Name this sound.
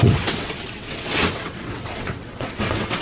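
plastic sheet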